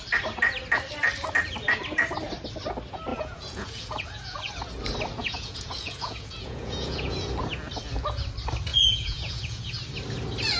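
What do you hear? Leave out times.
Chickens clucking.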